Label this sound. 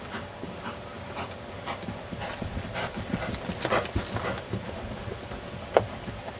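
horse hooves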